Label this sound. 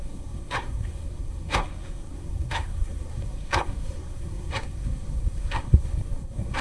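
clock ticking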